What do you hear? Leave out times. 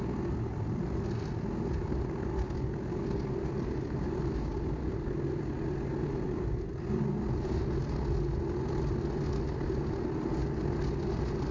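CAT D5 crawler dozer's diesel engine running steadily under load as the blade pushes dirt.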